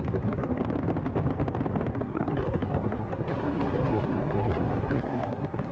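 Aerial fireworks in a rapid barrage: a dense, unbroken run of shell bursts and crackling reports overlapping one another. A few thin whistles come through in the second half.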